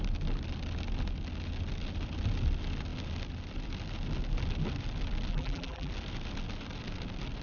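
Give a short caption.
Rain pattering densely on a car's windshield and roof, heard from inside the moving car, over a low rumble of engine and tyres on the wet road.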